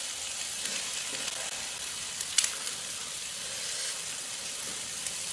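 Pork belly sizzling in a hot grill pan: a steady frying hiss with a few sharp pops of spitting fat.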